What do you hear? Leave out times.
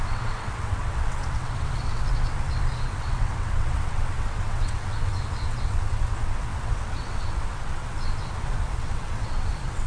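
Woodland ambience.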